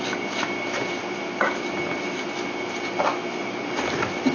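A knife scraping and tapping against a metal baking pan while brownie dough is spread, with one sharp click about one and a half seconds in and a few softer scrapes later. A faint steady hum runs underneath.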